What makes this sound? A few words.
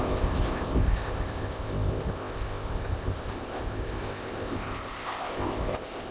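ocean surf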